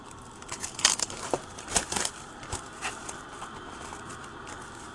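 Plastic shrink wrap crinkling and tearing as it is peeled off a sealed trading-card box, in faint scattered crackles that bunch up between one and two and a half seconds in, then thin out.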